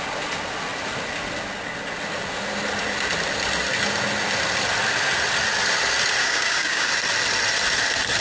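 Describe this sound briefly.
Model Class 67 locomotive's motor and wheels running along the track, getting steadily louder as it comes closer.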